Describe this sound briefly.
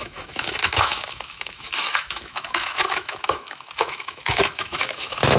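A toy car's blister pack being torn open by hand.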